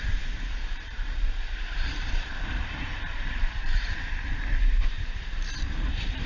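Wind buffeting an exposed camera microphone: a gusting low rumble over a faint steady hiss.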